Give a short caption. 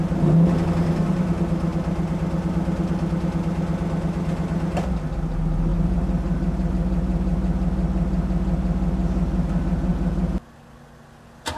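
Exhaust of a Pontiac's small-block V8 heard close at the tailpipe. First a roller 305 idles.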